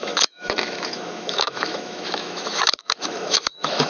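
A series of sharp clicks and knocks at irregular intervals, several in close pairs, over a faint rustling hiss.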